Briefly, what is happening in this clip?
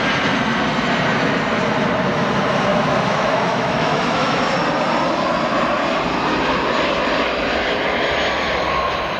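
Airbus A319 jet airliner on final approach and landing, its engines' whine and rumble growing louder as it nears and passes.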